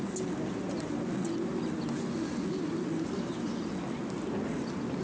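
Street ambience: a steady rumble of traffic with faint scattered ticks.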